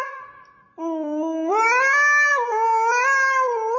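Husky howling into a handheld toy karaoke microphone. One howl dies away during the first second, then a long new howl starts about a second in, rises in pitch and wavers up and down.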